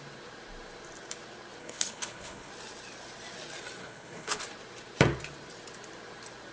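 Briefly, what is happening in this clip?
Scattered small clicks and taps of hands handling a rolled diamond-painting canvas and picking at the tape that holds it closed on a wooden table.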